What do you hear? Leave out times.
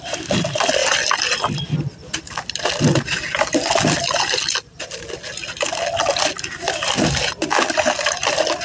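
Dry lumps of red dirt crumbled by hand into a tub of water: an irregular run of gritty crunching and crackling, with grit trickling and small chunks splashing into the water.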